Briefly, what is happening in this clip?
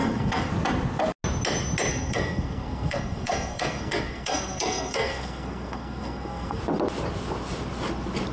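Hammer blows at an old timber roof-truss joint as the truss is knocked apart.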